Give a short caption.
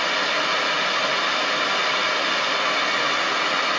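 Propane torch flame burning with a steady, even hiss.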